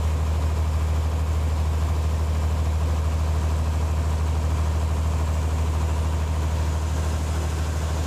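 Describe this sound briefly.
Sawmill's stationary engine running steadily, a deep, even hum that holds without change.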